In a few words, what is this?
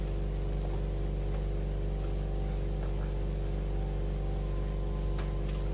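machine hum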